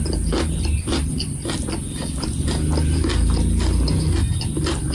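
A person chewing a mouthful of fresh cucumber dipped in chili paste, with wet crunching clicks about twice a second.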